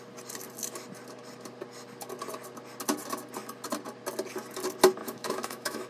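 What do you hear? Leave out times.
Small metal parts being handled and fitted into a steel PC case's motherboard tray: scattered clicks and clinks with some rubbing and scraping.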